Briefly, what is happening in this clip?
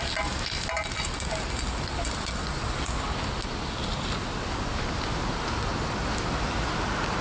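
Bacon sizzling in a steel mess tin on a gas-canister stove, with small clicks and scrapes as the rashers are moved and lifted out.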